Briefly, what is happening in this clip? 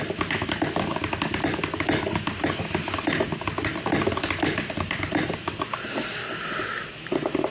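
Fast typing on an NK65 Entry Edition mechanical keyboard fitted with Aqua King linear switches in a translucent polycarbonate case: rapid key clacks in runs, with brief pauses between bursts. The stabilizers are freshly lubed with Krytox 205g0.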